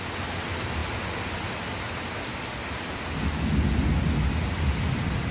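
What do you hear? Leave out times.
Steady rain with two low rolls of thunder.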